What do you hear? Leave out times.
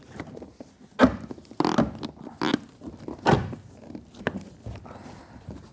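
Stapled cardboard shipping box being pried and pulled open by hand: irregular thunks and sharp cracks as the stapled flaps are worked loose and the cardboard is handled.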